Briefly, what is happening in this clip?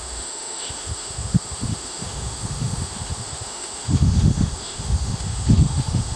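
Outdoor ambience.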